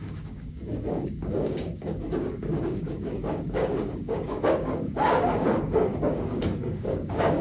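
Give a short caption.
Tip of a paint marker loaded with low-viscosity acrylic paint scratching and rubbing across a large white painting panel in irregular strokes.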